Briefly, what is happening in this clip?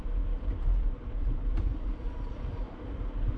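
A bicycle rolling along an asphalt street, heard from a camera on the bike: a steady low rumble of tyres on the road and moving air.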